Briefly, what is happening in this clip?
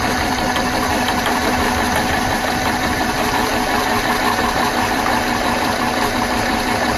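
Mini lathe running, with its spindle and rear change gears turning: a steady motor whine over a fast, even gear rattle.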